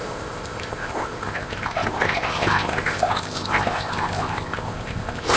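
Water trickling and lapping in small patters around a canoe as it glides along the shore. About five seconds in comes one louder whoosh falling in pitch, then a low rumble of wind on the microphone.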